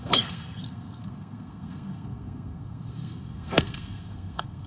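Two golf shots about three and a half seconds apart. Each is a quick club swish ending in a sharp crack of the clubhead striking the ball; the first is the louder.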